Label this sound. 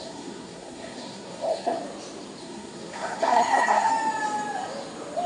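rooster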